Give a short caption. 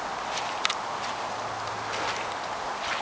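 Footsteps walking slowly over rough ground strewn with wood chips and debris.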